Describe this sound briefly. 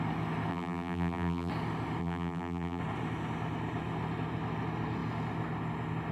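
Diesel engine of a farm tractor running steadily as it works across a flooded rice paddy, a constant low hum with a haze of noise over it.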